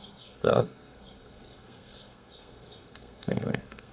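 A man's short hesitation sound, "uh", about a second in, and another brief voiced sound near the end. Between them the room is quiet, with faint, short high-pitched sounds.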